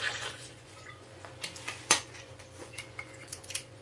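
Apple cider vinegar trickling into a blender jar, fading out in the first moments. Then it is quiet, with a few faint clicks and one sharp tap about two seconds in.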